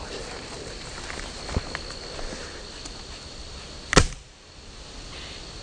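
A single shot from a pellet gun about four seconds in: one sharp crack over faint, quiet ambience.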